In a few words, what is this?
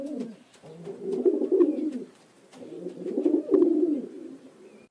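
pigeon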